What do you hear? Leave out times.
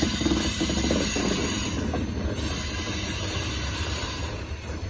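Freight train's covered hopper cars rolling past on steel rails: a steady low rumble with wheel-on-rail noise.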